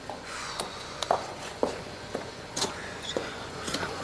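Footsteps on a paved street, sharp steps about two a second.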